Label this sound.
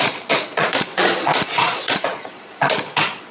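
tapping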